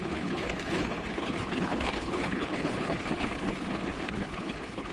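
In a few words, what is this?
rain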